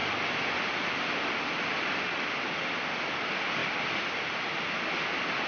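Large waterfall: a steady, unbroken rush of falling water crashing down.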